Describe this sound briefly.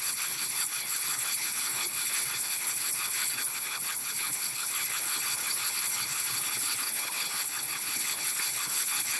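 Lathe tool cutting the face of a large spinning steel clutch hub, giving a steady high-pitched squeal made of several tones at once.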